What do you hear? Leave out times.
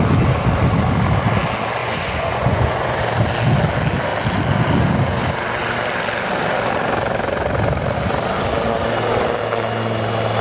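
A pair of Westland Lynx helicopters flying a display, with continuous rotor blade chop and engine drone.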